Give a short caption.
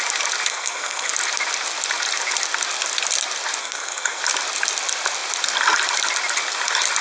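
Underwater sound over a shallow coral reef: a steady crackling hiss full of short sharp clicks, typical of snapping shrimp.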